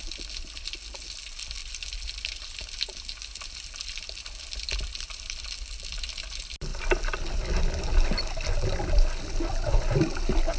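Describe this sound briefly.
Underwater water noise picked up by a diver's camera.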